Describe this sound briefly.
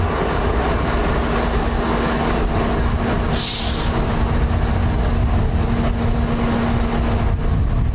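BNSF ES44C4 diesel locomotive idling with a steady low rumble.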